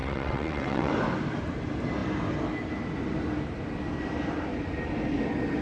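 Steady loud outdoor rumble with a faint high whine held throughout, swelling briefly about a second in.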